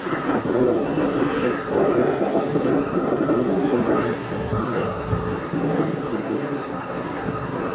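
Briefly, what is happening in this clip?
Jet airliner engines running on the ground, a Ryanair Boeing 737 for most of it: a steady rumble with a high whine that wavers and comes and goes.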